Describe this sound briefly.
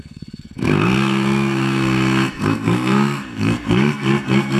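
2016 Yamaha YZ450FX single-cylinder four-stroke engine on a snowbike track kit, revving in bursts as it pushes through deep powder.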